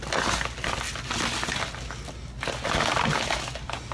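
Crinkly package wrapping being handled and opened, in several short crackling bursts.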